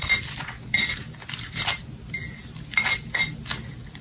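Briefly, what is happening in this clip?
Scissors snipping through a thin paper napkin, trimming it along a shell's edge.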